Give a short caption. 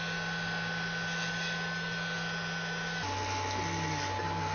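Corded electric hair clippers buzzing steadily while shaving hair close to the scalp.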